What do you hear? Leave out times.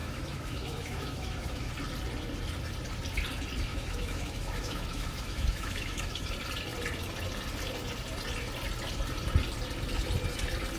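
Steady trickle and splash of water from a garden wall fountain.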